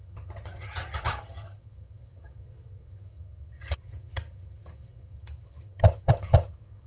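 Dish-handling sounds: a scraping rustle about half a second in, a couple of light clicks of a metal spoon on dishes, then three quick loud knocks of the metal spoon against the cooking pot near the end.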